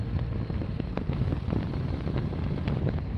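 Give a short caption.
Kawasaki ER-6n's 650 cc parallel-twin engine running while riding, under heavy wind rumble on the microphone.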